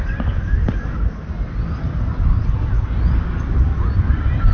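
Outdoor ambience at the water's edge: a steady low rumble of wind on the microphone, with scattered short bird chirps and a couple of faint clicks in the first second.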